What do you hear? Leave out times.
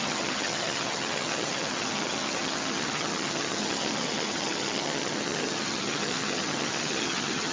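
Waterfall: a steady, loud rush of falling water spread evenly from low to very high pitches.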